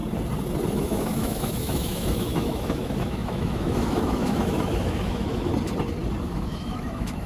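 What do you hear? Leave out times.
DOST-MIRDC Hybrid Electric Train rolling past close by: steady running noise of wheels on rails.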